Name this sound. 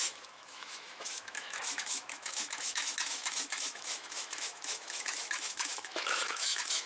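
spray bottle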